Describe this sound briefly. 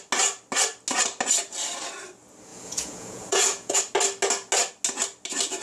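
Metal spoon scraping and clinking against a wooden bowl as thick, creamy pot pie filling is scooped out, in quick runs of short strokes with brief pauses between them.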